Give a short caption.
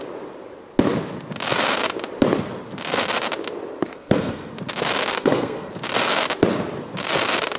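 Boneshaker multi-shot firework cake firing a barrage.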